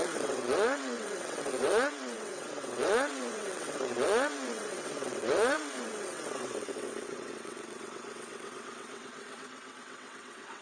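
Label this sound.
motorcycle engine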